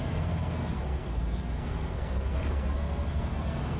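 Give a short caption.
Scania L94UB bus heard from inside the saloon.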